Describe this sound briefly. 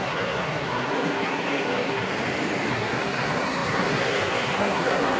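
Rocky mountain stream rushing over shallow rapids.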